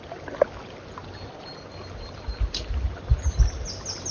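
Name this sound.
bird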